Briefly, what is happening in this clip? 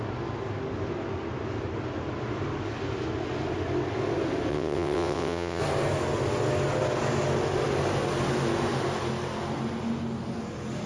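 A field of dirt-track race cars running laps, their engines a steady, continuous drone.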